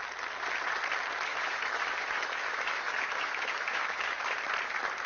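Audience applauding: many people clapping together, steady throughout.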